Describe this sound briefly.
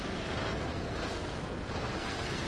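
Sodi SR5 rental kart's 390cc single-cylinder four-stroke engine running hard through a lap, its pitch repeatedly climbing as it accelerates and dropping as it slows for corners.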